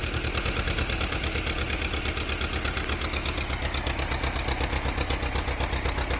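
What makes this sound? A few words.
tug engine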